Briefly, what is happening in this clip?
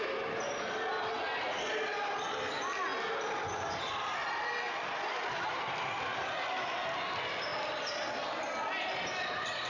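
Basketball dribbling and bouncing on a hardwood gym floor during live play, short knocks recurring throughout, over indistinct voices of players and spectators, all echoing in a large gymnasium.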